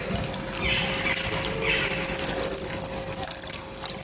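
A spoon stirring cabbage soup (shchi) in a slow cooker's ceramic pot: the liquid sloshes and splashes, with many light clicks of the spoon.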